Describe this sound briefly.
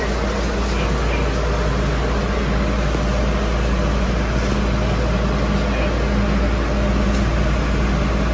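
Steady low hum and rumble inside a funicular railway car.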